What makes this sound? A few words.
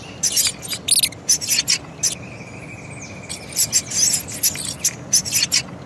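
small animal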